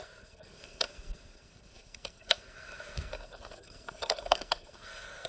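Scattered light clicks and rattles of a hard plastic RC transmitter being handled while its batteries are fitted, with a soft thump about three seconds in.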